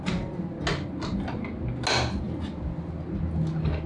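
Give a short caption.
Scattered clicks and knocks of a Tiffen Steadicam M1 sled and its G-70x support arm being handled as the sled is set into its docking stand and unhooked from the arm.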